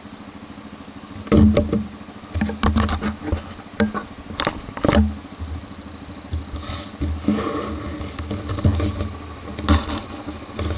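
Yamaha Grizzly 550 ATV's single-cylinder engine running quietly at low speed, overlaid from about a second in by irregular sharp knocks and thumps close to the microphone, the loudest right at the start of them.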